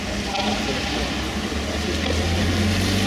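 Porsche 917LH's air-cooled flat-12 engine running at low speed as the car rolls slowly, a low steady drone that swells about one and a half seconds in. Voices come in near the end.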